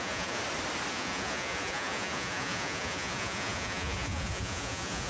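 Steady rushing of waterfalls, with a few low bumps near the end.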